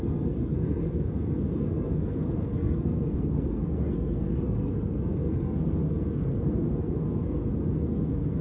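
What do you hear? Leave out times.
Steady low rumble of engine and airflow noise inside the cabin of an Airbus A320-216 in flight, its CFM56-5B engines running evenly as heard from a window seat behind the wing.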